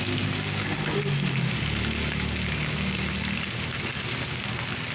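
Okra, garlic and curry leaves sizzling in hot oil in a pan: a steady fine crackle of shallow frying.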